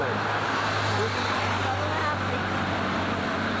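Road traffic close by: a motor vehicle running with a steady low engine hum under a wash of road noise, easing off near the end.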